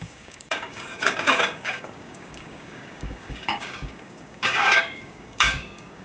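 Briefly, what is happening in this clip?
Long-handled iron fire shovel scraping and clattering against hot coals and a cast-iron Dutch oven lid as coals are heaped onto it, in several bursts.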